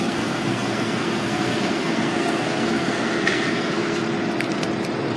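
Steady outdoor background hum: a constant drone over an even wash of noise, with a few faint ticks.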